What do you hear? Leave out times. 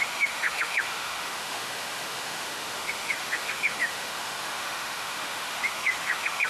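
Lesser cuckoo (hototogisu) singing.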